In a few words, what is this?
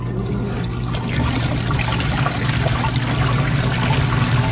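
toilet flush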